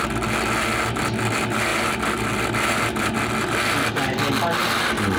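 Dell PP29L laptop's cooling fan running with a loud, rough scraping noise full of crackles over a faint steady hum: the sign of a worn, failing fan.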